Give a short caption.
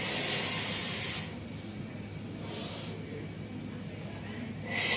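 A woman's heavy breathing as she holds a forward toe-touch stretch.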